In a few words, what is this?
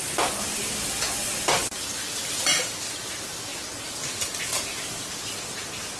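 fish handling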